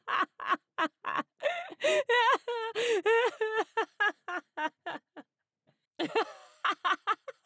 Sound effects > Human sounds and actions
Title: Happy Fun Laugh – Real Voice (No FX) Description: A natural, joyful human laugh recorded with warmth and clarity. Captured using a RØDE NT1 microphone, Focusrite Scarlett interface, and recorded in Adobe Audition, with no added effects.